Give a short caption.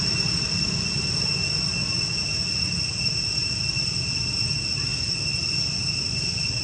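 A steady high-pitched whine that holds one pitch without a break, over a continuous low rumble.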